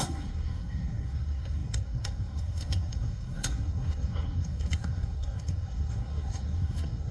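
Light metallic clicks and clinks of hand tools and bolts being handled while an injection pump is bolted on, over a steady low rumble. The clicks come irregularly, with a sharper one just under three and a half seconds in.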